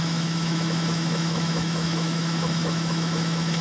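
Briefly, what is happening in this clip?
Hot air rework station's blower running with a steady hum and hiss, a few faint clicks over it.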